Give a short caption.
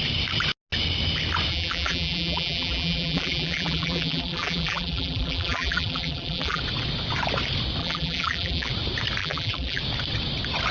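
Steady shrill chorus of night insects, with irregular splashes and knocks of white-tailed deer stepping through a shallow creek.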